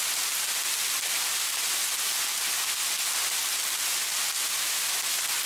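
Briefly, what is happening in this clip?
Steady rain falling, a continuous even hiss with a few sharper drop ticks scattered through it.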